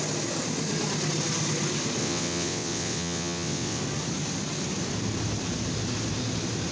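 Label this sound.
freight train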